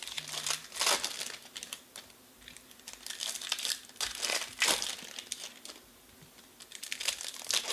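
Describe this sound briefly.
Crimped wrappers of 2020 Bowman baseball card packs being torn open and crinkled by hand, with the cards inside handled and flipped through.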